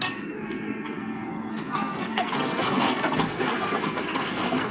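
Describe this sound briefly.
Volvo crawler excavator's diesel engine running steadily while the machine is worked from the cab.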